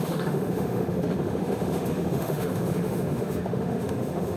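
Motorboat engine running steadily, a constant drone.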